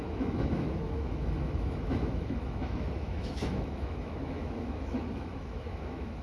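Electric commuter train running along the track, heard from inside the driver's cab: a steady low rumble of wheels and motors, with one brief higher-pitched sound just under three and a half seconds in.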